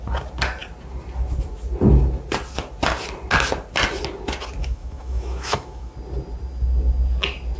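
Deck of oracle cards being shuffled by hand: a quiet run of irregular card flicks and swishes, the two sharpest snaps coming about three and three and a half seconds in.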